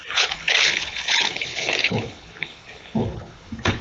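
Sheets of parchment paper being handled and laid over a print on a heat press platen: short bouts of paper rustling and crinkling, with a sharp click about three and a half seconds in.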